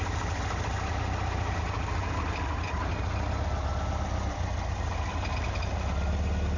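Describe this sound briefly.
1974 Porsche 914's air-cooled 1.8-litre fuel-injected flat-four running at a steady idle.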